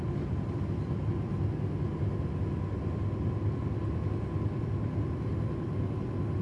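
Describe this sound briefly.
Cummins ISL9 diesel engine of a 2010 NABI 40-foot suburban transit bus running under way, heard from inside the bus.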